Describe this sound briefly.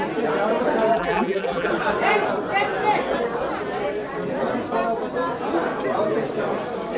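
Chatter of a crowd of guests: many voices talking over one another at once, with no single speaker standing out.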